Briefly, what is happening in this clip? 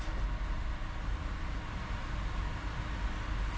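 Indian Railways passenger train running, heard from inside the coach: a steady, deep rumble of wheels and running gear.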